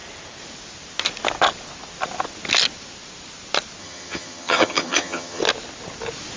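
Plastic tackle box being handled: scattered small clicks and knocks as lures are picked through, then a quick run of sharper clicks about four and a half seconds in as the lid is snapped shut.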